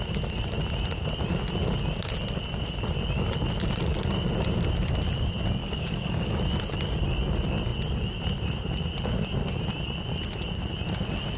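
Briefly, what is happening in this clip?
Campfire of dry twigs and brush crackling, with scattered sharp pops over a low rumble. A steady high trill runs along underneath.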